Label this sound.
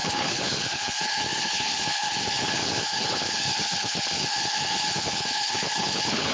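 angle grinder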